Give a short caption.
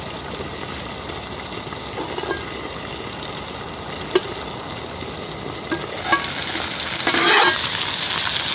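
Sliced potatoes frying in a covered steel pan over a wood fire, a steady low sizzle broken by a few sharp clicks, two of them louder.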